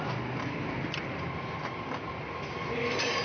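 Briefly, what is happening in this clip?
Ratchet wrench and socket working the bolts of a car's front brake caliper: scattered sharp metallic clicks and clinks.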